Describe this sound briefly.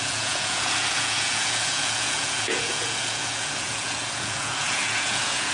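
Dry rice grains scraped and stirred with a plastic slotted spatula in a nonstick pot, over a steady low hum.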